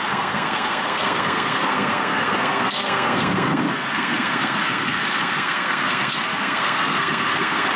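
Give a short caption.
John Deere 7R 330 tractor's six-cylinder diesel engine running steadily under load while pulling a plough through the soil. A few short sharp clicks and brief low swells sound over it.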